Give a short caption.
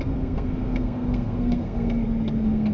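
Inside a moving truck's cab.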